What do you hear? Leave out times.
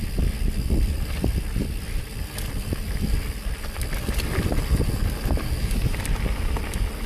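Wind buffeting the bike-mounted camera's microphone as a loud, steady low rumble, with faint scattered clicks and rattles from a mountain bike rolling over a rocky dirt trail.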